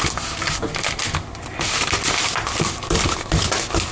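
Irregular clicks, taps and crinkling from objects being handled, with a couple of sharper knocks about three seconds in.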